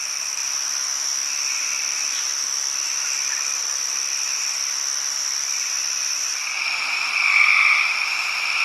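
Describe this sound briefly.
A night chorus: insects keep up a steady, high-pitched trill.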